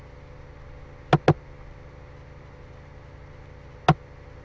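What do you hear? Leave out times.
Computer mouse clicking.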